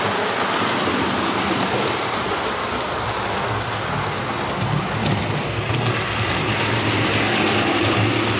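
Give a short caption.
Hornby OO-gauge model trains running on the layout's track: a steady rushing whir of the electric motors and metal wheels on the rails.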